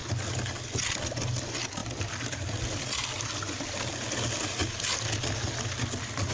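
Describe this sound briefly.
Lake ice crunching and cracking continuously as a kayak pushes through it.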